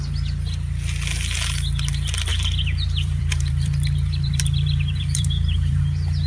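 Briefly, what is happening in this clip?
Small songbirds chirping in quick runs of short, falling notes, with now and then a clatter and rattle of small pebbles as a toy loader and dump truck scoop and tip them, over a steady low hum.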